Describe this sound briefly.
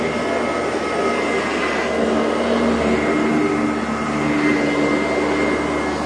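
Sanitaire SC886 upright vacuum cleaner running steadily as it is pushed over a rug, a high whine over its motor drone.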